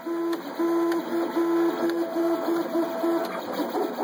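MakerBot Replicator 5th generation 3D printer's stepper motors whining in a run of short tones of the same pitch, about two to three a second, as the print head moves back and forth laying down the first raft layer. The pattern turns more irregular near the end.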